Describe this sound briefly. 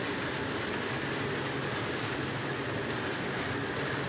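Turmeric grinding machine running with a steady, loud mechanical hum and rattle as dried turmeric fingers are fed into its hopper and ground.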